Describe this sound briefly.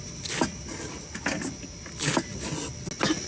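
Cooking utensils knocking: about six short, sharp knocks, irregularly spaced.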